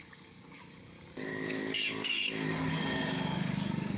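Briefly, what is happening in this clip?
Tractor diesel engine running.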